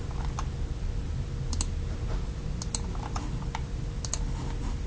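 A computer mouse clicking several times at irregular intervals, some clicks in quick pairs, over a faint steady hum.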